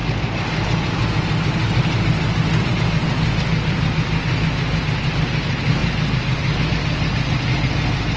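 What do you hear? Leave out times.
350 cubic-inch small-block Chevrolet V8 with headers and dual exhaust idling steadily, with no revving.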